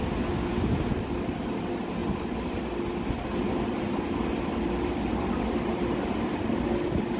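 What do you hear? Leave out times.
KTX-I high-speed train at the platform, its running gear and electrical equipment giving a steady hum with a thin high whine.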